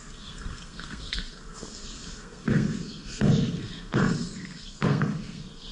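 A metal fork knocked against a whole melon: five dull thumps, each with a sharp click, about one a second, starting roughly two and a half seconds in.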